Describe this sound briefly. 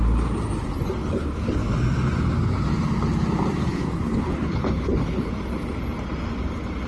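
Diesel engine of a heavy goods lorry running.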